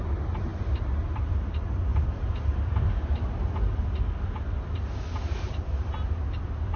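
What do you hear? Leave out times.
Road and tyre rumble inside the cabin of a moving car.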